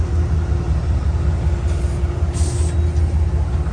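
Amtrak Amfleet passenger coaches rolling past at close range: a steady low rumble of wheels on rail with a faint steady hum. A brief high hiss comes about two and a half seconds in.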